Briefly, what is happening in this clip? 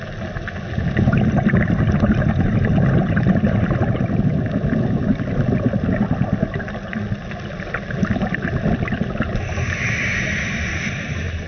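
Underwater sound on a scuba dive: a steady low rumble of water noise.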